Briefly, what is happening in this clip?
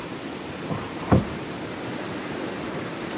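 Steady rain hiss with four separate sharp knocks at uneven intervals.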